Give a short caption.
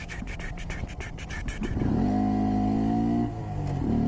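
Honda Grom's 125 cc single-cylinder engine running while riding.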